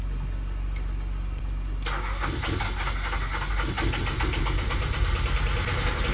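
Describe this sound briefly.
Fischer Panda two-cylinder marine diesel generator being started.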